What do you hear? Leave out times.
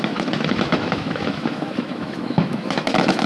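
Fireworks display: a fast, irregular run of bangs and crackles from aerial shells bursting overhead.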